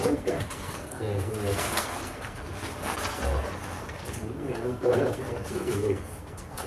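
A bird calling repeatedly, with faint voices in the background.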